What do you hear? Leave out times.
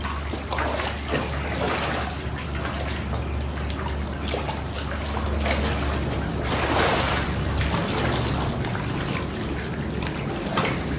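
Water splashing and trickling in a crowded crocodile pool, with many small splashes throughout.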